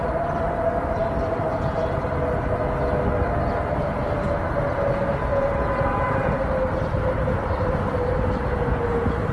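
Civil defence air raid siren winding down, its single tone slowly falling in pitch, over a steady background rumble.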